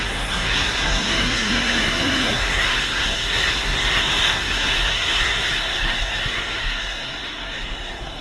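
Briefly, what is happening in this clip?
Dirt bike engine revving hard and climbing in pitch again and again as it runs up through the gears, with wind rushing over the helmet-mounted microphone.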